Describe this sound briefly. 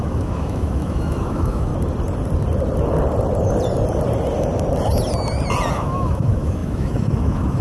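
Field-recording ambience of natural sound.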